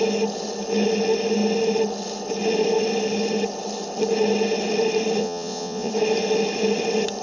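CNC milling machine cutting under flood coolant: a steady spindle and cutter hum over the hiss of coolant spray. The cutting note changes in a repeating pattern about every one and a half to two seconds.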